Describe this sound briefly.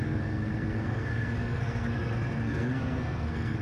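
Two-stroke snowmobile engines idling with small throttle blips on a race start line.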